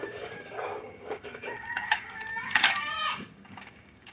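A rooster crowing once, a long call starting about a second in.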